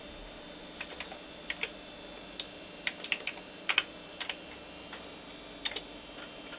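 Keystrokes on the Amiga 500's built-in keyboard: a run of uneven key clicks as a command is typed into the shell, over a steady high tone.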